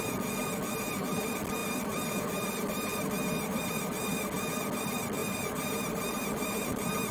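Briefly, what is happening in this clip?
Fiber laser marking machine running steadily while it marks a photo into red copper: an even machine buzz with several held tones.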